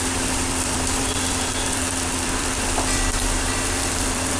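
Steady low mechanical hum of a running motor, with one constant tone.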